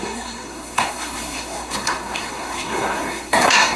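A utensil clinking and scraping against a mixing bowl while guacamole is being mixed: two sharp clinks, then a louder scraping burst near the end.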